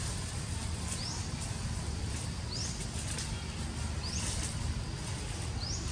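A bird repeating a short, high, rising chirp about every one and a half seconds, over a steady low rumble.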